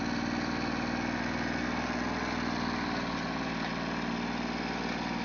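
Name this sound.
lawn mower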